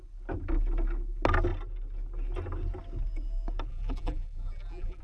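Small sailing pram being paddled: the wooden paddle knocks against the hull several times, the sharpest about one and a half seconds in, over a steady low rumble of wind on the boat-mounted microphone.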